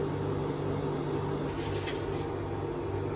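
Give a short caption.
Steady hum of a drink vending machine's refrigeration unit and fan.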